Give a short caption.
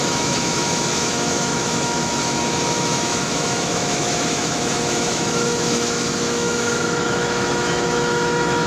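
Cotton seed and poultry feed grinder mill running steadily under load: a loud, even noise with constant whining tones.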